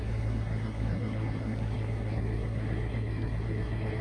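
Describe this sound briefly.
Refrigerated truck idling.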